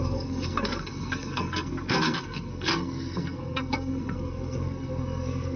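Diesel engines of a JCB backhoe loader and a tractor running steadily while the backhoe loads soil, with two sharp knocks about one and a half and two and a half seconds in and lighter clatter from the digging.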